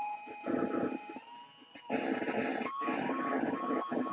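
Electric guitar played through effects pedals, giving a harsh, noisy drone with held high tones. The tones step up in pitch, and the sound cuts out briefly a few times.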